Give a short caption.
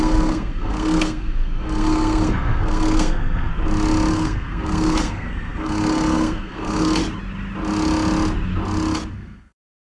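Vacuum suction unit of an interferential-current therapy machine pulsing the suction-cup electrode on the back.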